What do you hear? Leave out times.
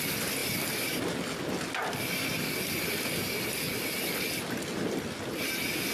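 YT Jeffsy 27 mountain bike on a dirt trail.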